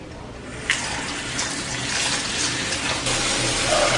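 Kitchen tap running water into a rice cooker's inner pot of uncooked rice, filling it to rinse the rice. The water starts about a second in and stops near the end.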